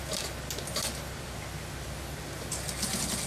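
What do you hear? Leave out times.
Light clicks and fabric handling at an industrial sewing machine as trouser fabric is positioned under the presser foot.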